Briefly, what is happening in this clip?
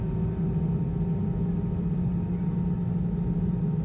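Airbus A320 cabin noise while taxiing: a steady drone from the jet engines at idle.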